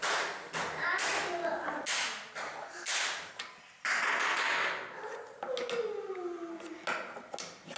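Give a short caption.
Solid wooden knobbed cylinders knocking and clicking against their wooden block as they are lifted out of their holes and set back in. There are many sharp knocks at uneven intervals, with children's voices in the background.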